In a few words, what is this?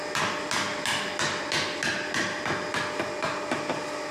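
hammer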